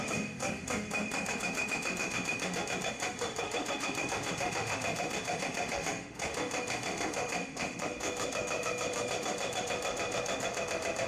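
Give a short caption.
Hydraulic breaker on an XCMG XE215C excavator pounding rock, a rapid steady hammering over the excavator's engine.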